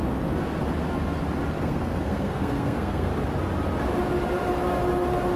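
Steady low rumble of outdoor background noise, with a faint held tone coming in about three and a half seconds in.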